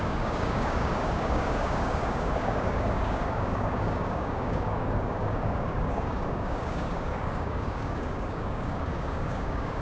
Pont de Jons, under the bridge
Swirl, a duck taking off at 3.
SD-702, Me-64 ORTF.
25 December 2011, ~17:00